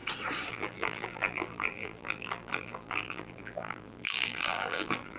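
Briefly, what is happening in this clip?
Close-up chewing and biting of crispy fried chicken in spicy sauce.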